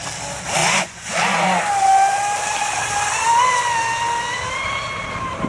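Battery-powered RC mono-hull speedboat running fast: a high electric motor whine that rises in pitch, drops out briefly about half a second in, then comes back and holds, with the hiss of water spray. The whine weakens near the end as the boat moves away.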